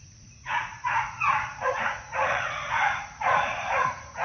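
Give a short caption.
A pack of beagles baying on a rabbit's trail.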